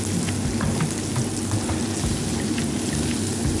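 Onions frying in oil in a pan: a steady sizzle with small crackles throughout.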